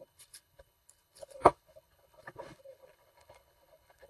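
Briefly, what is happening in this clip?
Hands working on an old bench grinder and small hand tools on a workbench: scattered light clicks and knocks.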